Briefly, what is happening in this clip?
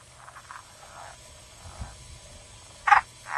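Frogs calling.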